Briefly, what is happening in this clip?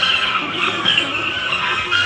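Many people talking at once: a babble of overlapping voices, some of them high-pitched.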